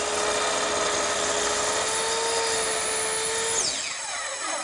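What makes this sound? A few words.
track saw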